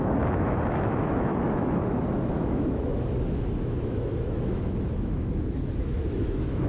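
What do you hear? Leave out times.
Wind rushing over an action camera's microphone in paraglider flight: a steady, loud, low rumbling rush.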